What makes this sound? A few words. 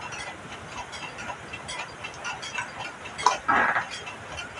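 clock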